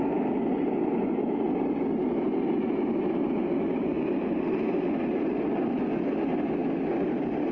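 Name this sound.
steam locomotive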